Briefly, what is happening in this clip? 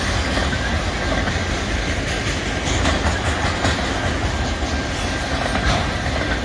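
Freight train of auto rack cars rolling past at close range, a steady rumble of steel wheels on rail with clicks as the wheels cross the rail joints.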